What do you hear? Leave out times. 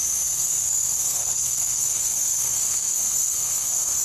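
Steady high-pitched insect chorus, a continuous trill.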